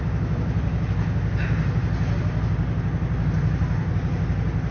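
Steady low rumble of background noise, with no voice over it.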